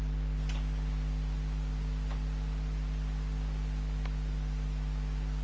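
Steady electrical mains hum, with three faint ticks spread through it.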